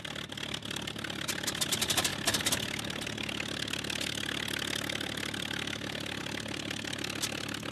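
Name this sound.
aircraft engine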